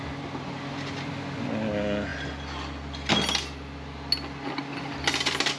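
Steady mechanical hum of the shop's fan. Over it come short clicks and rustles of transmission parts and seals handled on a metal bench: a sharp knock about three seconds in and a longer rustle about five seconds in.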